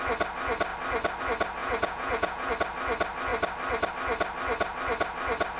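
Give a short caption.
Toyota 86's engine being cranked by the starter motor without catching: an even, repeating cranking rhythm that goes on without a break.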